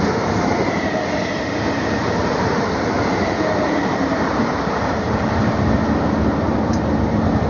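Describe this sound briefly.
Test train coaches rolling in and slowing to a stop.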